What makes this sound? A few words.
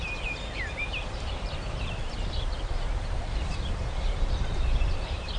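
birds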